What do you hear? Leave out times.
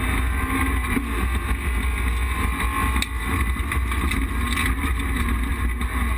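Rally car's engine driven hard, heard from inside the caged cabin, with revs climbing and dropping as the car accelerates and slows along a stage, over a constant low drone of road and mechanical noise.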